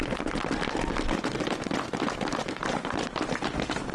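Audience applauding: many quick, irregular claps running together.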